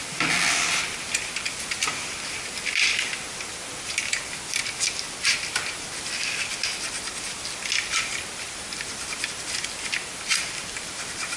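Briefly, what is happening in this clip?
Handling of a copier's plastic paper feed unit while its rollers are wiped with a cloth: scattered light clicks, taps and short scrapes of plastic parts.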